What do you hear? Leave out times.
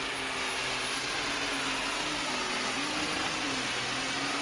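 Super stock alcohol pulling tractor's turbocharged engine at full power, dragging a weight-transfer sled: a loud, steady engine noise with a thin high whine over it.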